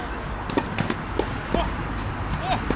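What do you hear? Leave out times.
Doubles tennis rally: irregular sharp pops of racquets striking the ball and the ball bouncing on the hard court.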